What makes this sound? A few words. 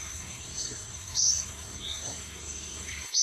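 animal call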